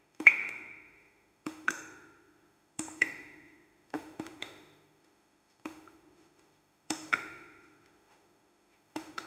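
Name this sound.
chime music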